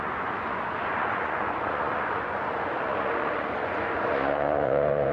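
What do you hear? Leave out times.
Steady hum of motorway traffic crossing a viaduct, mostly tyre noise.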